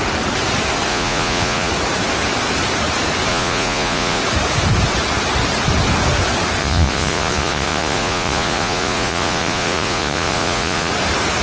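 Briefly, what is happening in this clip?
Heavy rain falling steadily, a dense even hiss.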